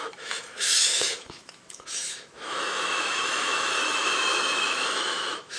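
A man blowing on and slurping hot ramen noodles through pursed lips: a few short airy hisses, then one long slurp of about three seconds with a thin whistle in it, and another short slurp near the end.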